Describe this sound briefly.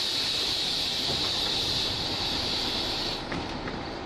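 Ikarus 280 articulated city bus with its Rába D10 diesel running.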